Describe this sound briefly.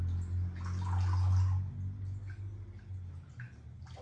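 Tap water running into a bathroom washbasin.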